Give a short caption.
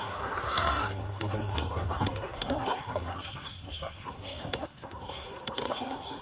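A flock of backyard hens clucking as they feed on greens tossed into their run.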